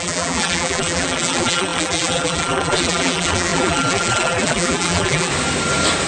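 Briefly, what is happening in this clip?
Cross flow chain shredder running while it crushes washing machines and refrigerators: a loud, continuous rattle and clatter of shredded fragments hitting the steel housing and pouring onto the conveyor.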